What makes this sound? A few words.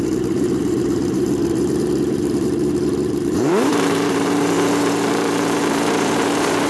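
motorcycle engine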